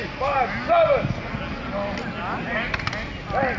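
Short shouted calls from voices across an open football practice field, each a brief rising-and-falling 'hey'-like shout, with a sharp tick about two and a half seconds in.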